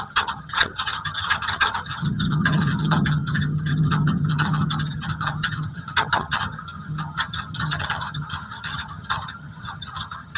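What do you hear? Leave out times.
Raindrops ticking quickly and irregularly on a hard surface close by during a thunderstorm.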